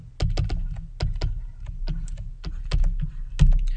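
Stylus tapping and clicking on a pen tablet while handwriting, irregular sharp ticks about four a second, each with a dull low knock.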